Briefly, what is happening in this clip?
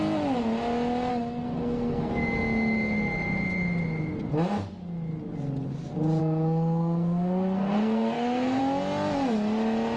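2009 Nissan 370Z's VQ37 V6 with a full aftermarket exhaust, heard from inside the cabin while driven hard: the engine note climbs and drops again and again through gear changes, with several quick sharp rev blips.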